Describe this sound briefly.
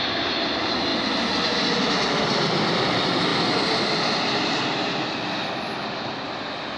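Boeing 747-8F freighter on final approach, its four GEnx turbofan engines whining as the jet comes in low.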